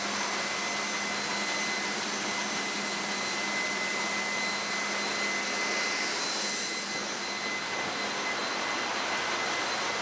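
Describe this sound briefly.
Steady loud roar of a tanker's engine room machinery.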